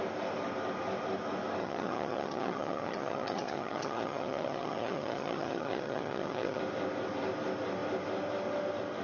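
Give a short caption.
Gear hobbing machine running steadily, its module 3.25 hob spinning while it is fed slowly in toward the gear blank; the gear train gives a steady whine made of several held tones.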